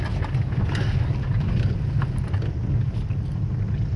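Maruti Suzuki Swift heard from inside the cabin while driving over a rough gravel road: a steady low engine and tyre rumble with scattered small clicks of stones under the tyres.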